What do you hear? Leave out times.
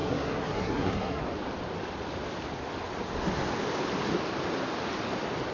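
Sea waves surging and washing over the shore rocks, with wind buffeting the microphone.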